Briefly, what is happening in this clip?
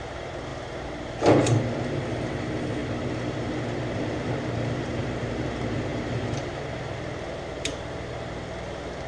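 Metal lathe running steadily, its motor and drive giving a constant hum, while a 45-degree tool chamfers the outside edge of a Delrin bushing.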